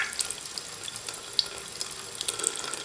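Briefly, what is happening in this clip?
A thin stream of tap water running into a porcelain sink, its steady trickle broken by many small irregular splashes and drips as a cat laps from the stream.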